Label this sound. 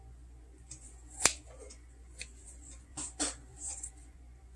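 kitchen utensils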